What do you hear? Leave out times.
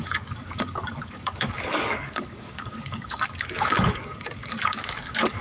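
Water trickling and splashing as a wet fishing handline is pulled in hand over hand, with scattered knocks and clicks.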